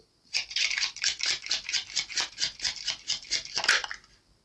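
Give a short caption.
Tarot deck shuffled by hand.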